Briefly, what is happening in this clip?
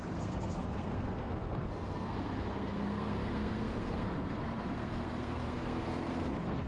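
Go-kart engine running hard through a lap, its pitch falling and rising again and again as the kart slows for corners and accelerates out of them.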